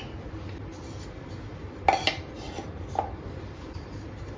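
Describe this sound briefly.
Kitchen items being set down and arranged by hand on a wooden tray: wooden spatulas dropped into a ceramic holder and glass jars with lids and small spoons placed down, giving scattered knocks and light clinks, about a dozen, spread irregularly.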